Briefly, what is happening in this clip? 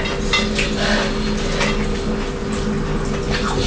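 Close-miked eating: wet chewing and lip smacks with small sharp clicks scattered throughout, over a faint steady hum.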